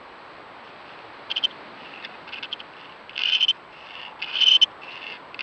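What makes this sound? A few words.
animal calls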